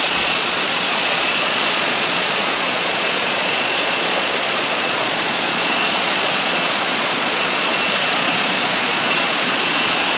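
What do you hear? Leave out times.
Heavy monsoon rain falling on dense forest foliage, with rainwater running down the trail: a loud, steady hiss, with a thin steady high tone over it.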